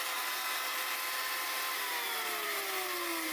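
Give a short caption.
Large powered wood-sawing machine running and cutting timber: a steady motor drone whose pitch dips and recovers under load.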